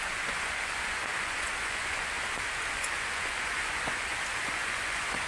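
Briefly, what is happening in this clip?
Steady rain falling on foliage and stone, with occasional sharper ticks of single drops striking.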